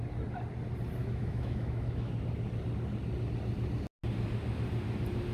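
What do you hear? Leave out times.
Steady low rumble of ship engines mixed with wind buffeting the microphone, with no distinct horn blast.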